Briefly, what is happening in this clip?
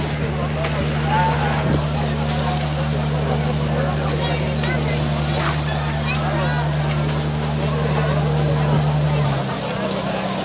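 A motor running with a steady low hum under the chatter of a crowd.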